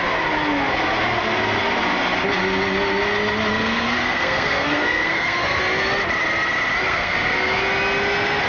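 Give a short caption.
Porsche GT3 Cup race car's flat-six engine heard from inside the cabin at full race pace.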